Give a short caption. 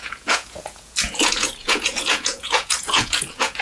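Close-miked eating of kimchi sausage stew with noodles: dense, wet chewing and clicking mouth sounds.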